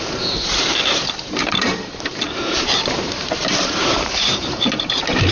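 Two-stroke engine of a Soviet IZh motorcycle running with a rapid mechanical clatter, mixed with scattered crackling clicks.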